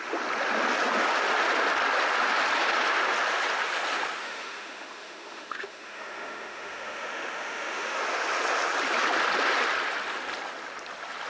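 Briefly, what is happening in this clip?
Small waves washing up a beach.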